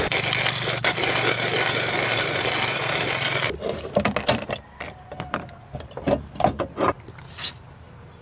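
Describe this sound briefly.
Kalita wooden hand coffee grinder: a string of clicks and rattles as it is handled and loaded.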